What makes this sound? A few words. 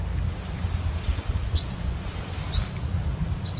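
bird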